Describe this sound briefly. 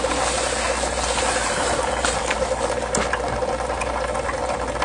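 Steady hum and watery bubbling of an aquarium, picked up from inside the tank, with a few faint clicks.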